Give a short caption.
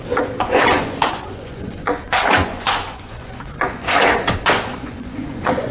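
Table tennis rally: a celluloid ball clicking off the bats and bouncing on the table, with irregular sharp clicks that often come in quick pairs of bounce and hit.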